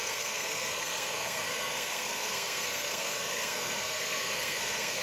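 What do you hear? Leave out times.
Two Chaos Fireworks ground fountains, Sonate and Caress, spraying sparks with a steady rushing hiss.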